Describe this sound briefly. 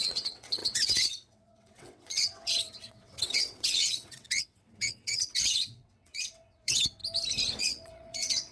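Rosy-faced lovebirds chattering: rapid, shrill chirps and squawks in quick runs, with a few brief pauses.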